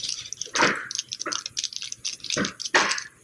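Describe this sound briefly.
Hands handling small drone parts with scattered clicks and taps.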